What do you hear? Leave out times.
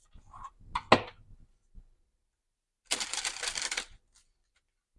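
Tarot cards being handled on a table: a few light clicks and taps.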